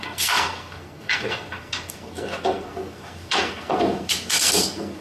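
Metal-on-metal clanks and knocks from wrenches and the Warn 9.5XP winch against its steel winch bumper as the winch is unbolted and worked loose. About half a dozen irregular strikes, a second or so apart.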